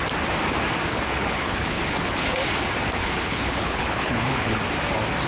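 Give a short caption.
Steady, high-pitched insect drone from the surrounding forest, wavering slightly, with a few short faint chirps and clicks scattered through it.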